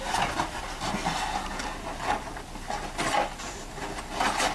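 Papercraft (pepakura) paper helmet rustling and scraping as it is pulled down over a head and shifted into place by hand, in irregular crinkles and small taps, the sharpest a little past three seconds in.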